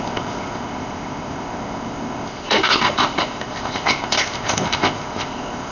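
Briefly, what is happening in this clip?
Aluminium cook pot and lid clattering as they are set into a stove windscreen.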